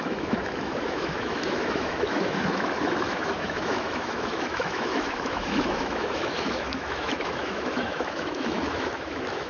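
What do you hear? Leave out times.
Shallow, fast river running over a rocky bed: a steady rushing of water.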